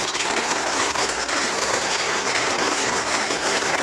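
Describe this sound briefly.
The last piano chord dies away.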